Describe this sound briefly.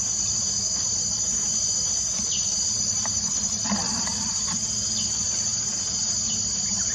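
Steady, high-pitched chorus of insects, with a few brief louder rustling noises mixed in.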